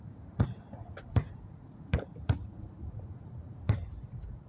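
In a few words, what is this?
basketball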